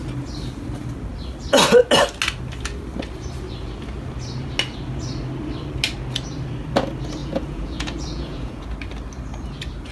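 Scattered sharp clicks and taps of small hard parts being handled, with a louder run of several quick knocks about one and a half seconds in.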